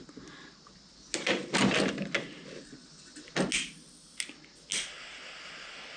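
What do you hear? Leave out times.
Lighter being flicked to heat the shrink tubing over a crimped steering cable: sharp clicks in a few small clusters.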